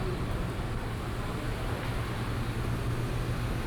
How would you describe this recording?
walking in the Street, traffic sound